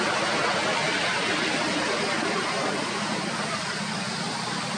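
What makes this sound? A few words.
ambient noise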